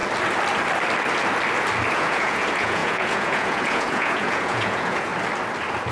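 Audience applauding. It builds quickly, holds steady, then tapers off near the end.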